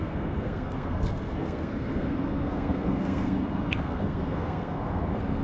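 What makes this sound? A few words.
engine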